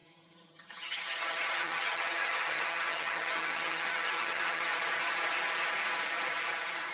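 A choir's final held chord fading away, then audience applause breaking out about half a second in and going on steadily.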